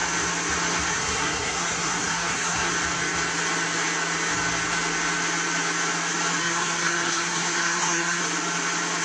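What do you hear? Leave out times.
Electric stand mixer running steadily, its beater whipping softened butter into a buttercream as custard is added, with a few light knocks.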